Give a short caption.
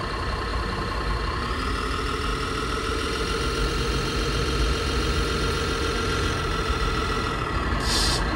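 Simulated diesel engine sound from the speaker of a 1/16-scale RC Volvo A60H articulated hauler's sound module.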